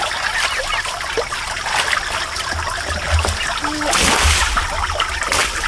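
Water trickling and splashing, in irregular spatters, with louder splashing about four seconds in.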